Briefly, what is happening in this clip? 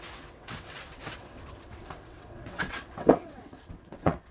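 Cardboard and plastic packing scraping, rustling and creaking as a flat-screen TV is lifted out of its shipping box. There are a few sharper scrapes and knocks.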